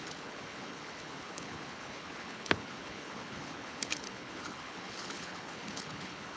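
Dry leaves rustling faintly with a few sharp clicks and ticks as hands pick litter out of the leaf litter, the sharpest click about halfway through, over a steady hiss.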